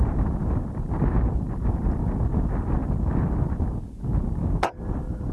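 Strong wind buffeting the microphone in a continuous low rumble. One sharp crack near the end is the shot of a pre-charged pneumatic air rifle.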